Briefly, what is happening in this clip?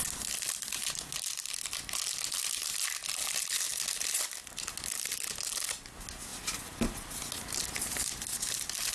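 Foil wrapper of a 2016 Playbook Football trading-card pack being torn open and crinkled by hand.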